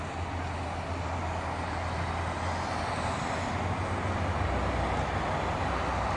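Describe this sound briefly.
Road traffic.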